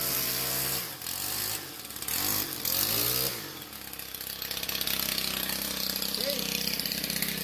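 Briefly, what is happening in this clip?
Stihl FS 91 R string trimmer's small 4-MIX engine running and revving up and down as the nylon cutting line edges grass along a concrete sidewalk. The pitch rises and falls with the throttle, easing off briefly several times. This is a test cut of the freshly re-strung trimmer head.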